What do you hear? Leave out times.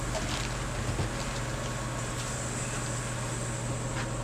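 Steady low mechanical hum of workshop background noise.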